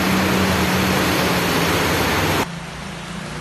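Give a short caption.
Heavy rain falling, a loud, steady hiss.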